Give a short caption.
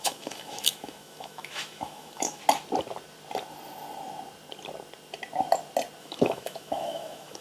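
Close-miked chewing of crunchy food.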